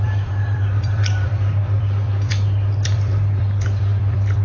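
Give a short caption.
Scattered soft clicks, about ten over the span, irregularly spaced, over a steady low hum.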